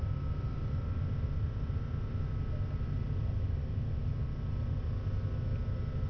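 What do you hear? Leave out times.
Loud, steady drone of shipboard machinery around the air-conditioning compressor and refrigerant vacuum pump.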